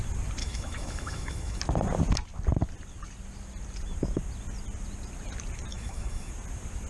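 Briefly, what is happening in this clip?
A cast with a baitcasting rod and reel.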